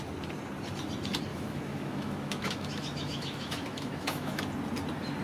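Kittens' claws scratching and scrabbling on a carpeted cat tree: short, sharp scrapes and clicks scattered every second or so over a steady low hum.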